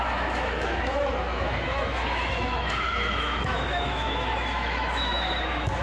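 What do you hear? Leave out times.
Volleyballs being struck and bouncing on the floor of a large gym, several sharp hits scattered through, over constant chatter and calls from players and spectators across the hall.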